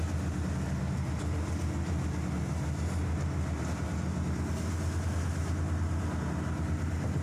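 Steady low drone of a ship's engines and machinery, with an even rushing noise over it.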